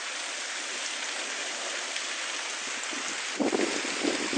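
Heavy rain pouring down steadily in a rainstorm. About three and a half seconds in, gusts of wind start buffeting the microphone.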